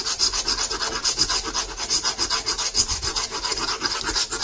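A coin scratching the silver coating off a paper scratchcard in quick back-and-forth strokes, about eight a second, stopping near the end.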